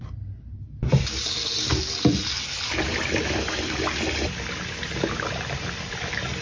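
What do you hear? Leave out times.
Bathroom tap running hot water into a stone shaving bowl as a shaving brush is soaked in it: warming the bowl and wetting the bristles before lathering.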